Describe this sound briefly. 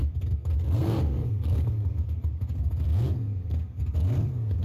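A 1970s Dodge Challenger Pro Stock drag car's V8 being revved again and again as the car creeps along.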